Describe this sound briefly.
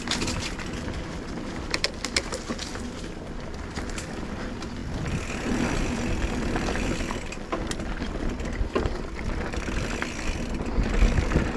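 Mountain bike riding down a dirt trail: a continuous rumble and rattle of tyres and bike over the ground, with a few sharper knocks from bumps.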